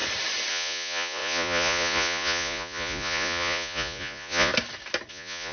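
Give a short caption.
Coarse dishwasher salt pouring from a plastic bag through a funnel into a dishwasher's water-filled salt reservoir.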